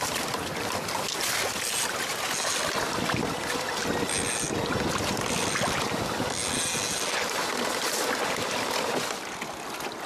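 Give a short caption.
Small splashes of water beside a sailing kayak's hull.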